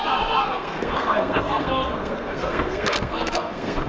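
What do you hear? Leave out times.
Ringside crowd at a boxing bout: many overlapping voices shouting and calling out, with scattered sharp knocks.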